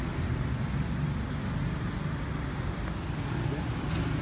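Isuzu Panther's four-cylinder diesel engine idling steadily.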